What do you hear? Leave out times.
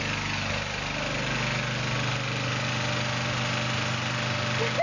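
Gas-powered pressure washer's small engine running steadily at a constant speed, with the hiss of the spray wand's water jet.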